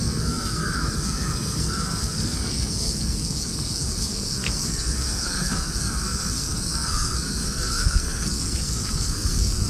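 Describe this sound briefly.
Outdoor ambience: a steady high-pitched insect drone with repeated short bird calls throughout, over a low rumble.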